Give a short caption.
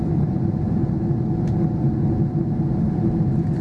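Steady cabin drone inside a Boeing 777-200LR in flight: GE90 engine noise and airflow heard through the fuselage as a constant low rumble with a faint steady hum.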